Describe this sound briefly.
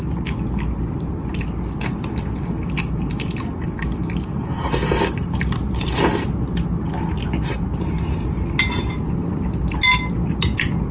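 Close-up eating sounds of instant noodles: chewing, with a few longer slurps of noodles off a spoon, and many short clinks of a metal spoon against a ceramic bowl.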